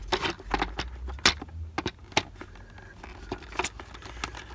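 Hard plastic playset parts clicking and knocking as they are handled and fitted together: a scatter of short, sharp clicks at irregular intervals.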